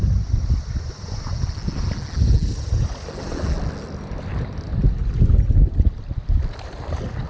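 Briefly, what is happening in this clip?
Wind buffeting the microphone.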